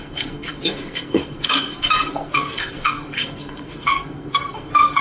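A dog chewing a squeaky toy, setting off a rapid, irregular string of short squeaks, the loudest ones near the end.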